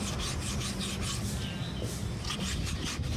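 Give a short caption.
Chef's knife slicing raw beef thinly on a wooden chopping board.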